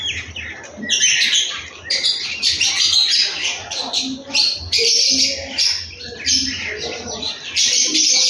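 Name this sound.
bird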